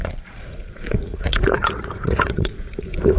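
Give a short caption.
Underwater sound during a dive: water gurgling and sloshing, broken by many irregular clicks and knocks.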